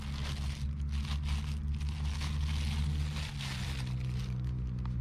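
Plastic packaging crinkling and crackling as a parcel is unwrapped by hand, dying away near the end, over a steady low hum.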